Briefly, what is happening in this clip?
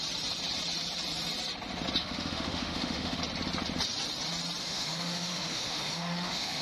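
Engine-driven homemade circular sawmill running, its large blade ripping timber and boards, over the engine's steady drone. The sound switches abruptly several times between a heavier, lower running sound and a brighter, high-pitched blade whine.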